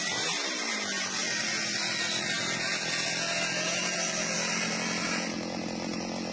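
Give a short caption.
Small engine of a motorised palm-tree climbing machine running steadily.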